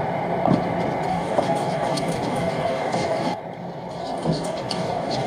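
Wooden spatula stirring and scraping soaked rice coated in sesame oil around a pot, faint, with a few light taps of the spatula against the pot.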